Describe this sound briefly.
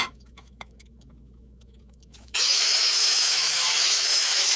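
A few light knocks and clicks over a low hum.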